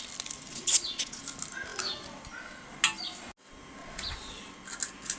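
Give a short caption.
Scattered sharp clicks and crinkles from handling crisp fried puris and a plastic bag.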